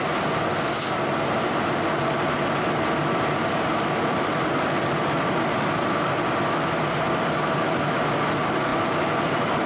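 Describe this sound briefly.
Met One CNC-1104 condensation nucleus counter running, drawing its sample flow of about 0.1 CFM: a steady mechanical hum with several steady tones from its pump and rear cooling fan.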